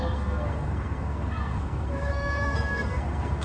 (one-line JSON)
{"title": "Gladstone Park, London - Gladstone Park", "date": "2021-02-27 12:10:00", "description": "Sunny day in Gladstone Park, kids playing", "latitude": "51.56", "longitude": "-0.24", "altitude": "66", "timezone": "Europe/London"}